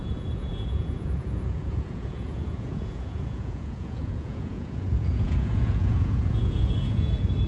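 Busy road traffic: a steady low rumble of vehicle engines and tyres that grows louder about four and a half seconds in, with a few brief high-pitched tones over it.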